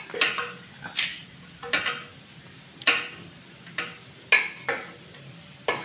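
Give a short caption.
Metal hand tools clinking and tapping against a steel chassis frame and wiring terminals.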